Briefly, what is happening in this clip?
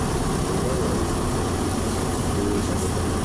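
Cabin noise of a PAZ-32054 bus under way: its petrol V8 engine drone mixed with road noise.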